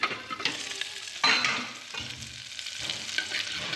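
Chopped onions and tomatoes frying and sizzling in a pot while a spoon stirs them, scraping the pot's side. The sizzle comes up sharply just as the lid is taken off, and is loudest about one and a half seconds in.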